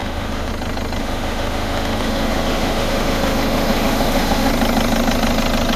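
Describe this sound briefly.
Peugeot 206's 2.0 HDi 90 (PSA DW10) four-cylinder turbodiesel idling steadily, heard from the open engine bay.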